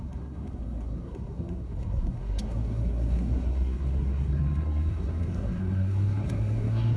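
Car engine and road noise heard from inside the cabin as the car accelerates: the rumble grows louder about one and a half seconds in and the engine note climbs steadily.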